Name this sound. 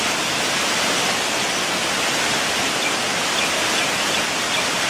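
waterfall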